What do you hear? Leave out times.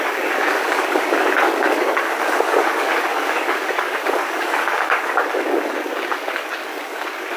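Mountain bike tyres rolling over a loose gravel path: a steady crunching noise with frequent small clicks and rattles from stones and the bike.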